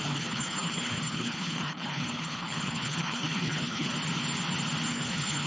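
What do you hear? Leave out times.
Helicopter turbine engines running on the ground.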